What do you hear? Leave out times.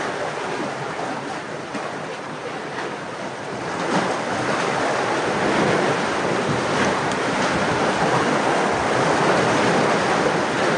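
Wind and sea waves.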